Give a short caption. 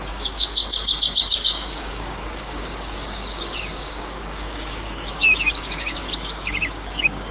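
Chorus of cicadas in a steady, high-pitched drone.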